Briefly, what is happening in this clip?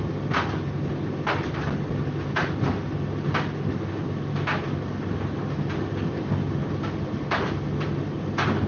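Indesit IDC8T3 8 kg condenser tumble dryer running: a steady hum of the motor and turning drum, with irregular sharp clicks and knocks from the load tumbling in the drum.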